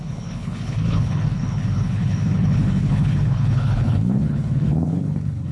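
Scion FR-S's FA20 flat-four running through a newly fitted unequal-length (UEL) header as the car drives past. The engine note swells about a second in, is loudest around three to four seconds, then its pitch drops as it goes by.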